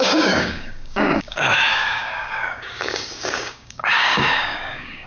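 A man's wordless vocal noises: several breathy groans and exhalations, one after another.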